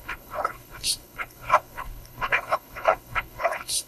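Pen writing on paper, heard faintly as a run of short, irregular strokes, a few a second.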